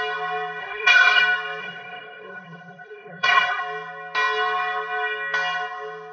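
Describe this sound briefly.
A bronze church bell swinging in its belfry, heard at close range.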